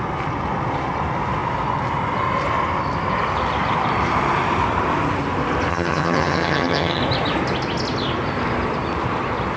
Stockholm, Årsta, spring
Beautiful morning 10AM. 4th floor
Sverige, European Union